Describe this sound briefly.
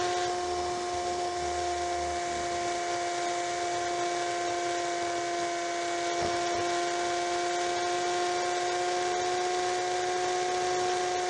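Honda Magna V4 motorcycle engine running steadily at highway cruising speed, a constant droning tone that holds its pitch, with wind rushing over the bike.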